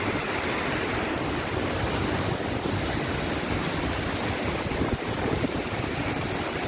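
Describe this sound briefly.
Floodwater torrent rushing over a railed road and pouring down a rocky slope: a steady, loud rush of water.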